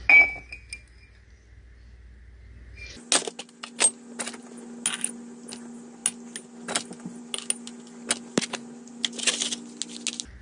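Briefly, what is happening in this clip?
Ceramic mugs clinking and knocking against each other and the galvanized metal tub as they are handled and filled with potting soil.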